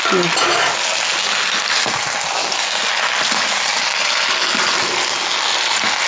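Dakgalbi (spicy chicken, cabbage and sweet potato) stir-frying in a pan: a steady sizzle with the scrape and occasional knock of two wooden spatulas turning it. The freshly added cabbage is being fried down to wilt.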